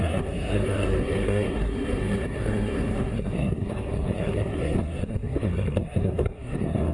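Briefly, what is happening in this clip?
Quadro 350D three-wheeled tilting scooter's engine running under way on a climb, its pitch rising and falling several times as the throttle opens and closes, over a steady rush of wind on the microphone.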